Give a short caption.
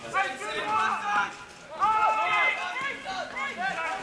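People's voices talking, the words not made out, through most of the clip, with a couple of short lulls.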